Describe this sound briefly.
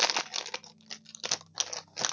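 Clear plastic packaging crinkling and rustling as it is handled and pulled open by hand.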